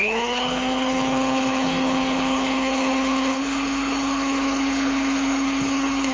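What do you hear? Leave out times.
An electric mixer grinder (mixie) is grinding fresh herb leaves with water into a paste.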